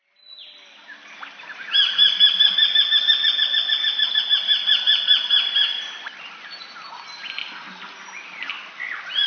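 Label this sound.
goshawk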